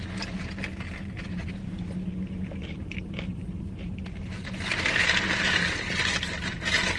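Chewing a crispy breaded chicken sandwich, with small crunches and clicks, and its foil-paper wrapper crinkling about four and a half seconds in, over a steady low hum.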